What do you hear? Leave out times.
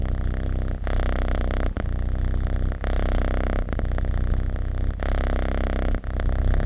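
Domestic cat purring with a deep rumble.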